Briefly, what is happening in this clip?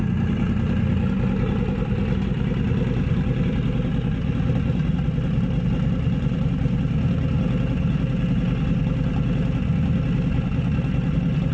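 Turbocharged Harley-Davidson V-Rod's liquid-cooled Revolution V-twin running steadily on a chassis dyno, held at an even speed without revving.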